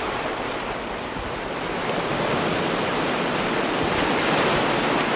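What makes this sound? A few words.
ocean waves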